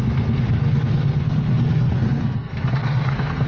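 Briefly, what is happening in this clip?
Dutra D-4K/B tractor's diesel engine idling steadily.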